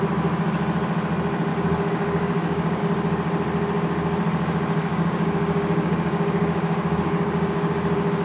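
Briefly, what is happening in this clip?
Boat engine running steadily, a low even throb with a steady hum over it.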